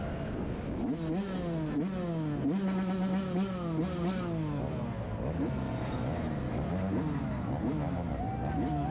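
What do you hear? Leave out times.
Motorcycle engines revving, the pitch climbing and dropping again and again.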